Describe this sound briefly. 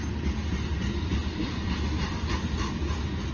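Freight cars of a loaded Union Pacific limestone train rolling past steadily, steel wheels on the rails making a continuous heavy rumble.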